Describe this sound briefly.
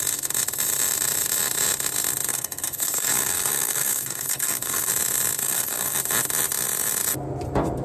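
Arc welding motor mounts onto a steel truck frame.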